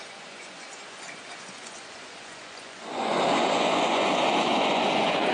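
Water trickling faintly from a plastic bottle into a stainless steel pot. About two and a half seconds in, a canister-gas backpacking stove's burner comes on under the pot and runs with a loud, steady hiss.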